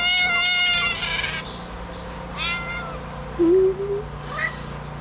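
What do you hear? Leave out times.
Domestic cat meowing.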